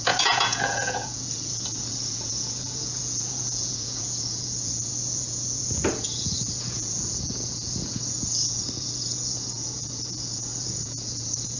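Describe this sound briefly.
Mustard and fenugreek seeds heating in hot coconut oil in a frying pan: the oil sizzles steadily with a high hiss.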